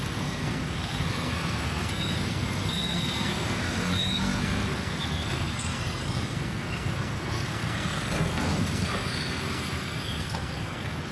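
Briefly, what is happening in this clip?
Steady street traffic noise from passing vehicles, with a few brief high squeals scattered through it.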